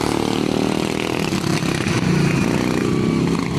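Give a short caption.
A pack of modified flathead racing kart engines running at race speed. Their pitch repeatedly rises and falls as the karts go through the turns and pass by.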